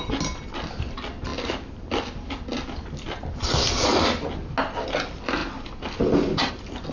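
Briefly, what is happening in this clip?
Eating at the table: chopsticks and metal tongs clicking against bowls and a metal pan.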